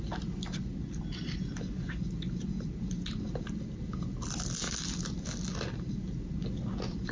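Person biting into and chewing a canelé, its caramelized crust crunching in small irregular crackles, with a denser crunch about four and a half seconds in.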